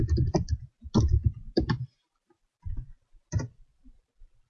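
Typing on a computer keyboard: a quick run of keystrokes for about two seconds, then a few single key presses.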